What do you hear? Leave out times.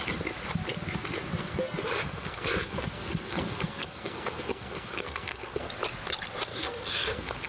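Fried rice sizzling and crackling on a hot cast-iron pot-lid griddle: a dense run of tiny pops and hiss.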